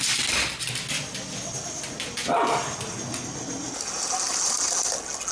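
Husky giving one short, loud bark about two and a half seconds in, after a burst of clicking and scuffling about half a second in.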